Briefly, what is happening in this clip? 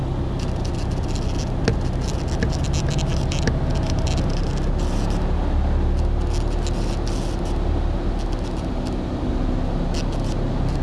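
Heavy vehicles driving slowly through deep floodwater: a steady low engine rumble from a semi-trailer truck, with water splashing and churning around the wheels in hissing surges that come and go.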